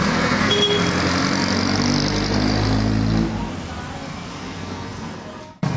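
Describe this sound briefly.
Road traffic in the rain.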